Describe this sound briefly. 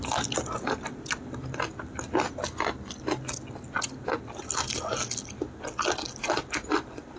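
A person chewing and biting mouthfuls of gulai chicken and rice with petai sambal, eaten by hand: an irregular run of mouth clicks with short lulls between mouthfuls.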